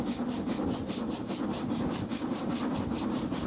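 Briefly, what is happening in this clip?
S&DJR 7F 2-8-0 steam locomotive no 53808 working under steam, its exhaust beats coming rapid and even, together with the steady rumble of the coaches running on the track. Heard from an open carriage window.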